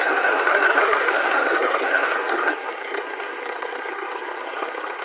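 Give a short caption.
JCB 3DX backhoe loader's diesel engine running hard while the front loader bucket pushes into earth and brush.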